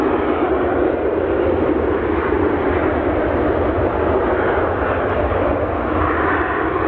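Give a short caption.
Airbus A320 airliner's jet engines: a loud, steady, unbroken jet noise as the aircraft lands, with a low rumble beneath it.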